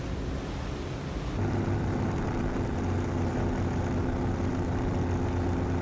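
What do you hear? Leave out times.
Inflatable speedboat's outboard motor running steadily under way across choppy sea, with water rushing past the hull and wind buffeting the microphone.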